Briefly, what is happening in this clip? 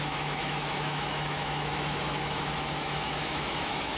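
Large sawmill band saw running and cutting lengthwise through a thick mahogany log: a loud, steady machine noise with a constant hum from the blade and motor.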